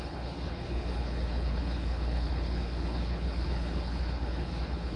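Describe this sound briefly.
A tuning fork, struck and held against the bone behind the ear for a Rinne test, ringing as one faint steady tone over a low room hum.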